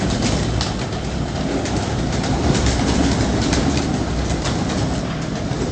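A flock of fancy pigeons flapping their wings as they take off and land, with many quick wing claps, and pigeons cooing.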